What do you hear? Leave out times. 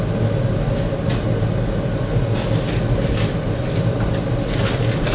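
Steady low hum of room noise.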